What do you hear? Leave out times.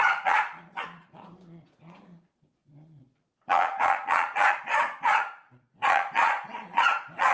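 Corgi growling and yapping at a moving elliptical trainer.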